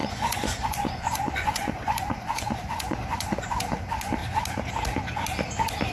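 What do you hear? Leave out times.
Jump rope skipping on an asphalt road.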